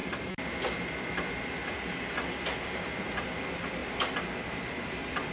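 Light ticking of some mechanism, about two ticks a second at uneven spacing, over a steady low hum and a thin high steady tone.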